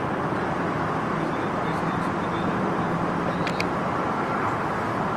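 Steady traffic and vehicle-engine noise, an even rumble with no clear rhythm, with two faint ticks about two-thirds of the way through.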